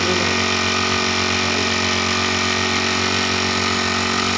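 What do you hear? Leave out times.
Small four-stroke engine of a portable power sprayer running at a steady speed, driving the pump while water sprays from the lance.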